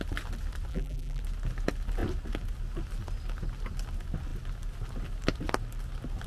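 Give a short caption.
Raindrops tapping on an umbrella overhead: many irregular sharp taps, some louder where bigger drops fall from the trees, over a steady rain hiss.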